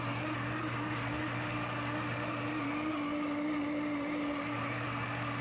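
Breville high-power blender running steadily at speed, its motor giving a constant whine as it blends soaked white rice, water and yeast into a smooth batter.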